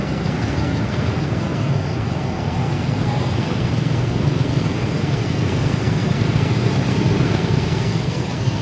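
Steady low outdoor rumble with a faint high-pitched pulse repeating about four times a second.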